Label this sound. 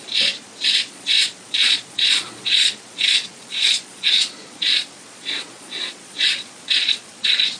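safety razor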